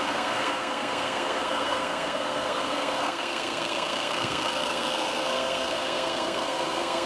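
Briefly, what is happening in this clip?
Appion G5 Twin refrigerant recovery machine running under load, its twin-cylinder compressor and motor giving a steady hum with a constant pitched whine as it pulls refrigerant into the recovery tank.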